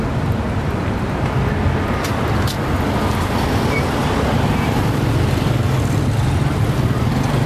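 Steady low hum of motorbike engines and street traffic, with people's voices in the background and two short clicks a little over one and a half seconds in.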